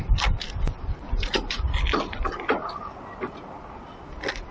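Scattered metal clicks and knocks as the steel shaking-table deck is shifted by hand and fitted onto its slope adjusters and bracing plates, with a low rumble under the first three seconds.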